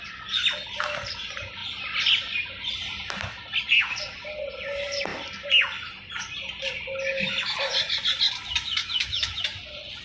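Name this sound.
bird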